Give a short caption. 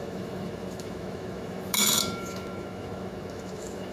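Oreo biscuit halves and cream being dropped and scraped into stainless steel bowls: about half a dozen sharp clinks.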